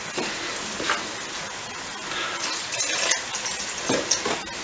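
Lukewarm water trickling and dripping from a drinking glass into a plastic bowl of flour, with a few light clicks of a metal spoon stirring it into a stiff dough.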